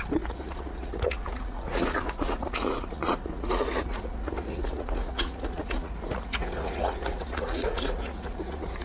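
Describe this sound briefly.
Eating sounds of soft, chewy offal in oily chili sauce, eaten by hand: wet biting, chewing and smacking, with squishing from gloved hands, as a dense, irregular run of clicks and smacks.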